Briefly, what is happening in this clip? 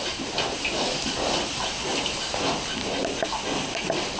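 Hampshire x Pietrain piglets suckling at the sow, grunting softly and rustling in straw.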